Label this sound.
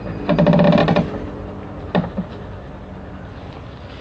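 sheep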